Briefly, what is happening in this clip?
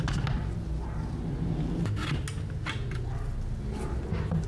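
Small clicks, taps and knocks of a model truck's parts being handled and its wheels pulled off their axles on a workbench, over a steady low hum.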